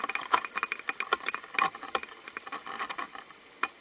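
Small wavelets lapping and trickling against rocks at the water's edge: a faint, quick, irregular patter of little clicks and gurgles.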